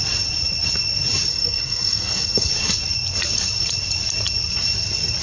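Steady high-pitched insect drone over a low rumble, with a few sharp clicks a little after halfway.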